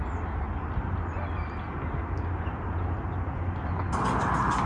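Steady outdoor background: a low rumble under a noise haze, with a few faint bird chirps. About four seconds in, a louder, brighter, crackly noise starts abruptly.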